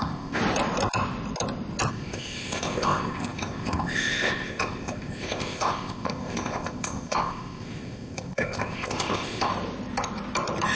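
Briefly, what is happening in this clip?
A wrench turning the extractor nut on a threaded pin, giving a run of irregular metal clicks with short scraping stretches, as the nut draws the inlet filter out of its seat in a Denso common rail injector body.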